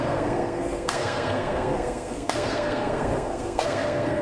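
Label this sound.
forging hammer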